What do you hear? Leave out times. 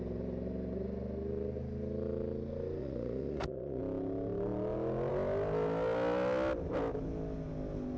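Yamaha R1 crossplane inline-four sportbike engine under hard acceleration, its note climbing steadily to high revs.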